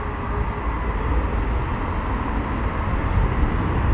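Steady rumble and hiss of busy highway traffic.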